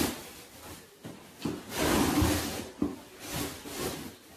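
Cardboard box flaps being pulled open and a nylon carry bag scraping and rustling as it is slid out of the box, in several bursts, the longest and loudest about two seconds in.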